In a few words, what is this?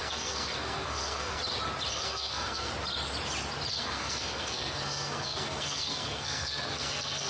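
birds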